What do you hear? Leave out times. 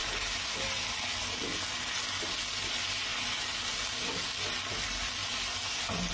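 Blanched radicchio and onion frying in oil in a pan: a steady sizzle, with a few faint clicks of stirring.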